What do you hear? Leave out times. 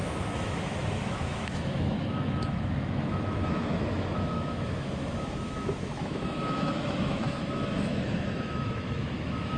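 Diesel engine of a wheeled grapple skidder running steadily as it works the muddy road with its blade.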